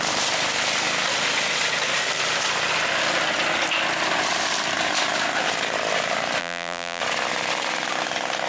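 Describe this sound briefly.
Tractor-mounted sugarcane harvester and its tractor engine running steadily while cutting through standing cane.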